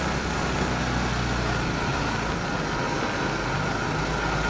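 500cc buggy engine running at low speed, a steady low drone heard from on board, with road noise; the low note shifts about one and a half seconds in.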